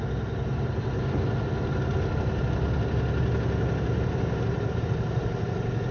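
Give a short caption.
Semi-truck engine and road noise from inside the cab while driving, a steady low rumble with a constant engine drone.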